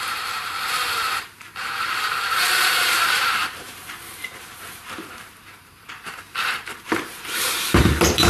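Cordless drill driving a screw into a small piece of wood, running twice for about two seconds each with a short break between, the second run louder. Near the end come a series of knocks and clatter as the drill is put down and the piece is handled.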